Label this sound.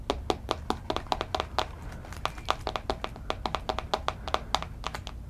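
nail tapping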